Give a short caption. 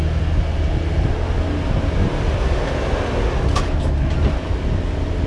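Tourist road train driving along, heard from aboard.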